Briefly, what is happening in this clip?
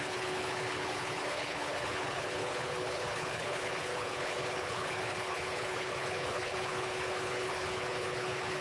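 Mountain stream and waterfalls rushing through a narrow gorge: a loud, steady wash of water noise, with a few faint held tones underneath.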